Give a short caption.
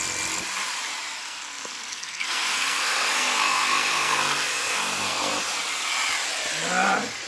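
Handheld power saw running under load, its blade cutting through the plastic wall of a cooler, the motor pitch rising and falling as it bites.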